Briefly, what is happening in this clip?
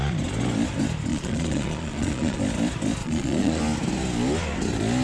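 Dirt bike engines at low speed, close to the microphone. The revs rise and fall over and over as the throttle is worked on and off over rough trail ground.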